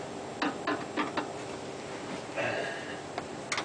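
Sharp metallic clicks and taps of a flathead screwdriver working the screws on a garbage disposal's drain-pipe fitting: four quick clicks in the first second and a half, a short scrape a little after the middle, then two more clicks.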